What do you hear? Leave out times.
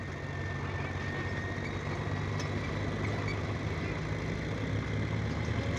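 Swaraj 735 FE tractor's diesel engine running steadily at an even pitch.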